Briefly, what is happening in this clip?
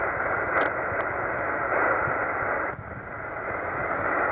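Tecsun PL-990x shortwave receiver's speaker giving a steady rushing hiss of band noise on the 20-metre amateur band in upper-sideband mode. The hiss dips briefly a few times.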